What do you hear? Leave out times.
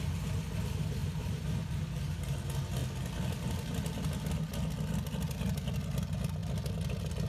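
Twin-turbo Dodge big-block V8, a stroked 440, idling steadily through open, unmuffled stacks that rise straight out of the turbochargers.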